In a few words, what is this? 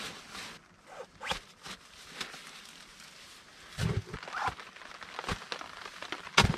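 fabric rustling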